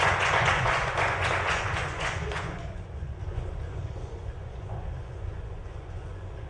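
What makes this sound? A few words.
applause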